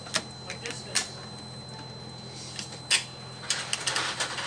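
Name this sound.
rifle handling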